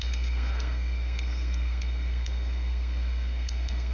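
Sharp, scattered clicks and taps of a pen stylus on the screen while handwritten notes are erased and rewritten, a few close together near the start, then spread out. A steady low electrical hum runs underneath.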